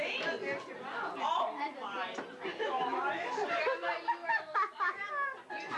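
Chatter: several people talking over one another, with no other sound standing out.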